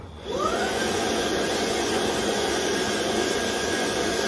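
Proscenic P11 Smart cordless stick vacuum switched on with a click, its motor spinning up with a short rising whine about half a second in and then running steadily. It is drawing suction through its pet-grooming brush attachment.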